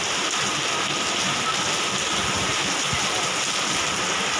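Heavy rain falling steadily on a paved courtyard, an even hiss of drops hitting wet concrete.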